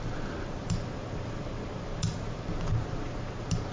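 A few sharp computer mouse clicks, about four, spaced irregularly a second or so apart, at a low level.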